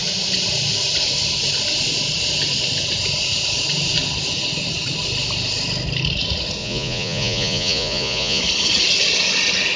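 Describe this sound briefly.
Hot steel axe head being quenched in a bucket of water for hardening: the water hisses and boils around the steel.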